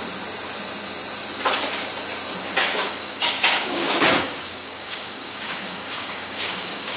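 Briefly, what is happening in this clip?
Steady high-pitched drone of summer cicadas, with occasional faint clicks and soft rustles of things being handled.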